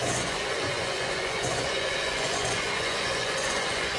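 Philips electric hand mixer running on high, its beaters whirring steadily through cake batter in a glass bowl. The sound stops abruptly near the end.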